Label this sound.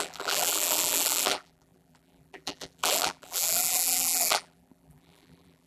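cordless drill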